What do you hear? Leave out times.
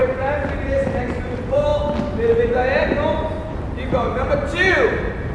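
Voices calling out across a gymnasium, with soft thuds of soccer balls being dribbled and feet on the hardwood floor underneath.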